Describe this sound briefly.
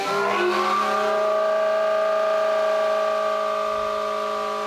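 Electric router spinning a large disc up to speed.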